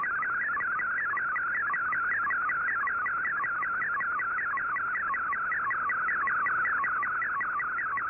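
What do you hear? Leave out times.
Shortwave digital-mode picture transmission heard through an Icom IC-R8600 receiver: Fldigi's MFSK image signal, a fast-warbling, chirping tone that sweeps up and down without a break, steady in level, as a colour picture is sent line by line.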